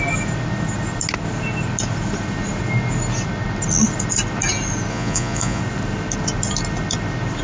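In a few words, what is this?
computer mouse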